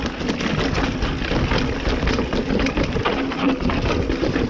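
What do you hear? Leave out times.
Giant Reign SX enduro mountain bike rolling fast down a dirt trail: tyres over dirt and roots, with the chain and frame rattling in many irregular clicks and knocks.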